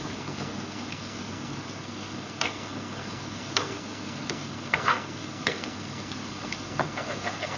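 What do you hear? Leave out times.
Bottle gourd chunks and prawns being stirred in a non-stick frying pan over a gas flame: a steady sizzle of frying, broken by irregular scrapes and knocks of the spoon against the pan.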